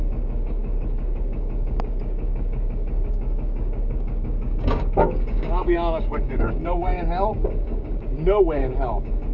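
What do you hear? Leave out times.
LMTV truck's diesel engine running steadily, heard from inside the cab.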